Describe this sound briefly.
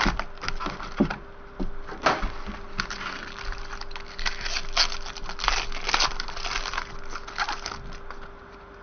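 Foil trading-card pack wrappers crinkling and rustling in irregular bursts as the packs are handled and torn open.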